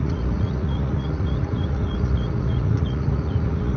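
Outdoor background noise: a steady low rumble with a short, high chirp repeating about three times a second and a few faint clicks.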